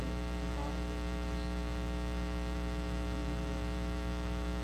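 Steady electrical mains hum, a low buzz with a ladder of overtones that holds level throughout.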